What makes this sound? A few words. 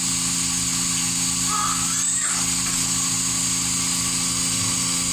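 baby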